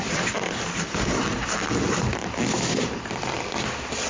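Close, scratchy rustling and scuffing of a pet's fur and a hand moving against the microphone, with a few brief louder rasps.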